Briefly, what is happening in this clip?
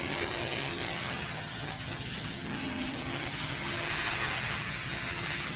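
Dodge pickup engine held at high revs, wheels spinning in heavy wet snow as the stuck truck is rocked to break free. A steady loud engine drone runs throughout.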